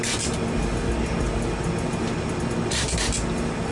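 Trigger spray bottle misting water onto a curly wig: a short spritz near the start and a quick run of three or so spritzes about three seconds in.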